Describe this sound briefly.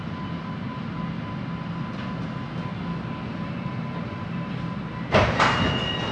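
Inside a Siemens Inspiro MRT train.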